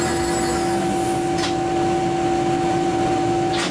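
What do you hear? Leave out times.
Drill press running with its motor humming steadily while the bit cuts a cross hole through a chrome-plated steel shaft; the cutting noise comes and goes in several stretches. The bit is chattering because the shaft is not held rigidly enough.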